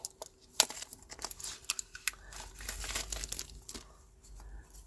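Plastic ink pad case being handled on a tabletop: a scatter of small clicks and brief rustles, with one sharper click about a second in.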